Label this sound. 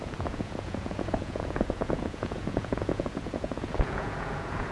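horse hooves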